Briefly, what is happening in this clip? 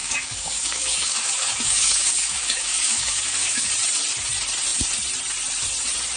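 Shallots, garlic, green chillies and sliced tomato sizzling in hot oil in a metal wok while being stirred with a slotted metal spoon.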